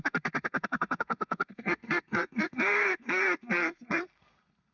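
Mallard duck call blown close by: a fast run of feed chatter, about a dozen clucks a second, then a string of loud hen quacks, two of them drawn out, stopping abruptly near the end.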